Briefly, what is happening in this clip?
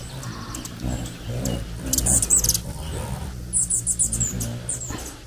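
Hummingbirds chipping.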